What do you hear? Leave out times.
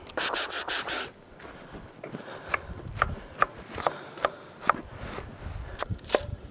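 Chef's knife chopping fresh herbs on a wooden chopping board.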